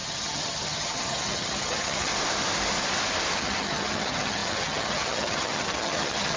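Christ automatic car wash spraying water over a car: a steady, even rushing hiss like heavy rain.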